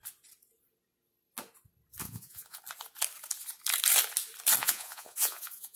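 A trading-card pack wrapper being torn open and crinkled by hand. There are a few faint clicks of cards being handled at first, then a dense crackle starts about two seconds in and is loudest around the middle.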